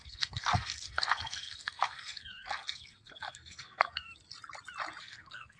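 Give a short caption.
Water sloshing in a steady rhythm of steps as a man wades through a shallow river.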